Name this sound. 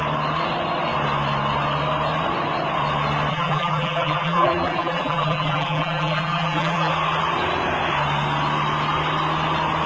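tractor engine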